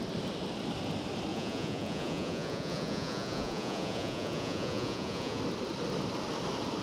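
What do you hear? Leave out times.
Waterfall pouring over rock: a steady, unbroken rush of falling water.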